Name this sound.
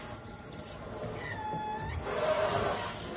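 kitchen faucet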